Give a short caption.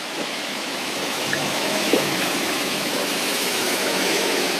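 Coca-Cola fizzing in a cup held to the drinker's mouth during a long chug.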